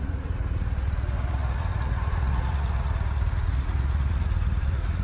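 BMW police motorcycle engines idling close by, a steady low rumble.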